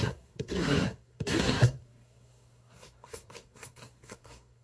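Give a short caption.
Shirt fabric rubbed hard across a sticky Cricut strong grip cutting mat to wipe off vinyl scraps.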